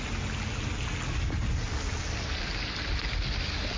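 Steady outdoor background noise picked up by a phone microphone: an even hiss with a low rumble beneath it.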